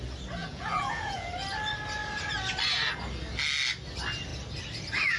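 Caged parrots calling: a few whistled, gliding notes, then two loud harsh squawks about a second apart midway, and a short falling chirp near the end.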